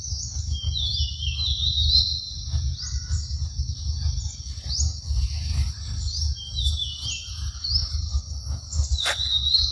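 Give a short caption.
Forest ambience.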